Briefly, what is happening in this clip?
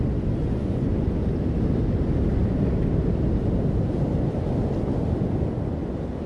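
A steady low rushing noise like surf and wind.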